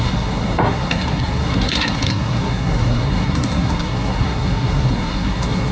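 Light metallic clinks and rattles from a bicycle chain being handled and fitted onto a BMX bike's rear cog, with one sharp knock about a second in and a few faint ticks later on.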